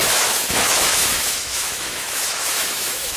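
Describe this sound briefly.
Rain ambience from a cozy-cabin rain video playing on a TV.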